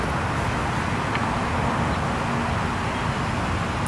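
Steady outdoor background noise: an even hiss over a low rumble, typical of distant road traffic.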